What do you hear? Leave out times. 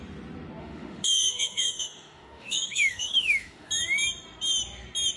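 Female green-winged saltator (trinca-ferro) calling to solicit a male for mating: a rapid, unbroken run of short upward-sliding whistled notes mixed with clusters of high chirps.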